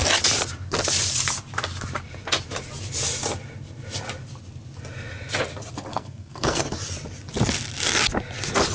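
Record inner sleeve rustling and crinkling in irregular bursts as a vinyl LP is handled and slid in and out of it.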